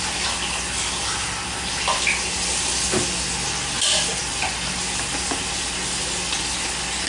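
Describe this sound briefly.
A handful of small, scattered clicks and taps as extract bottles are opened and a metal measuring spoon is handled over the batter bowl. They sit over a faint, steady background hiss.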